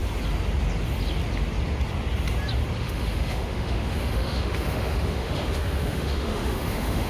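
Outdoor city-park ambience: a steady low rumble with a few faint, short bird chirps scattered through it.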